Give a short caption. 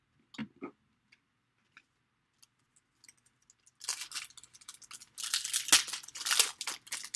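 Clear plastic wrapper on a pack of trading cards being torn open and crinkled: a few light clicks of cards being handled.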